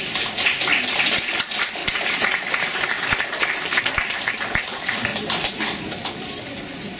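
Audience applauding, a dense patter of clapping that thins out and fades toward the end.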